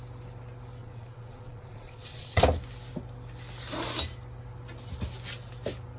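Fabric and craft supplies handled on a tabletop: a knock about two and a half seconds in, a rustle a second later, and a few light taps near the end, over a steady low hum.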